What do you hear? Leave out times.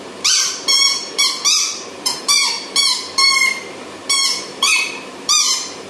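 A dog chewing a squeaky toy: short, high-pitched squeaks over and over, some alone and some in quick runs of several, with brief pauses between.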